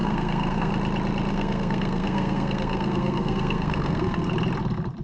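Kubota D850 three-cylinder diesel running steadily, then shut off near the end, dying away in a few last uneven beats within about half a second.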